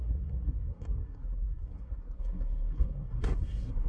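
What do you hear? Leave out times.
Steady low rumble of a car's engine and tyres, heard from inside the cabin as the car rolls slowly along.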